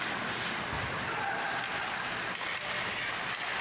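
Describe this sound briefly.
Ice hockey rink sound: spectators' voices mixed with skating, stick and puck noise and occasional thuds.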